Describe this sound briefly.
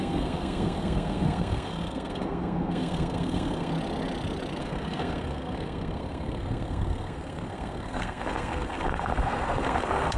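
Mountain bike in motion, heard from the rider's camera.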